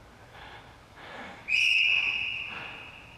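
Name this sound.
whistle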